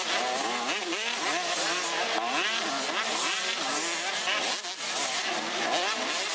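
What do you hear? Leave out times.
Several two-stroke 85 cc motocross bikes racing, their engines revving hard and overlapping, each pitch repeatedly rising and falling as the riders work the throttle and shift gears.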